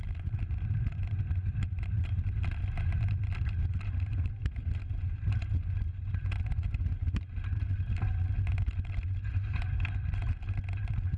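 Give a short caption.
Wind rumbling over a bicycle handlebar camera's microphone as the bike rolls along, mixed with tyre noise.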